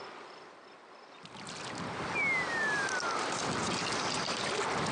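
River current flowing steadily, fading in about one and a half seconds in after a near-quiet moment, with a single falling whistle about a second later.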